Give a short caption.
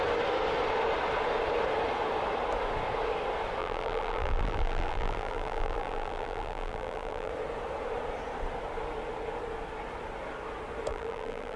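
InterCity 225 train hauled by a Class 91 electric locomotive passing at speed, with a loud rush and clatter of wheels on rail.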